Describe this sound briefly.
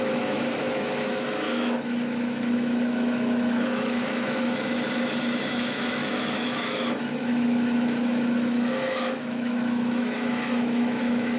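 Wood lathe running with a steady hum while a hand-held turning chisel shaves the spinning wooden spindle.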